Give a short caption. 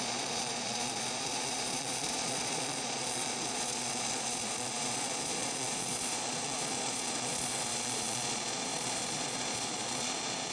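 MIG (gas metal arc) welding arc, solid wire under argon–CO2 shielding gas, burning steadily along a steel butt joint. It gives an even, unbroken crackle with no pauses.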